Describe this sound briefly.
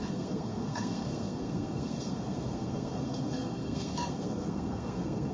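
Metal tongs clinking against a sauté pan and plates, a dozen or so sharp clicks at uneven intervals, over the steady sizzle of vegetables in the pan.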